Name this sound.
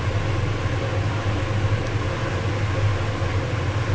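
boat engine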